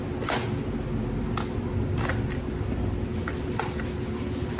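Plastic clicks and knocks from handling a toy gel blaster: one sharp click about half a second in, then a few lighter, scattered clicks.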